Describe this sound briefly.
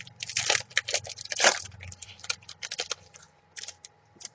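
Wrapper of a trading-card pack being torn open and crinkled by hand.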